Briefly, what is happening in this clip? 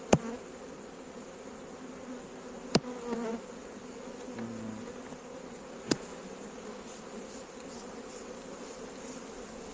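A strong honeybee colony buzzing steadily from an open hive as its frames are handled, with about a dozen sharp wooden clicks and knocks scattered through from the frames and hive tool against the hive box.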